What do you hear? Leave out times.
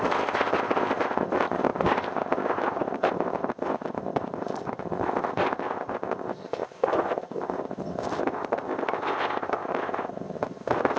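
Wind buffeting the camera microphone.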